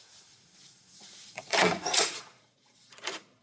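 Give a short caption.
A door's handle and latch being worked as the door is pulled open.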